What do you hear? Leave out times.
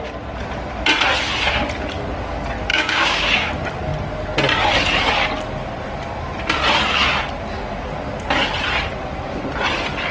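A metal spatula stirring chicken pieces through thick, wet soy sauce in a large metal wok.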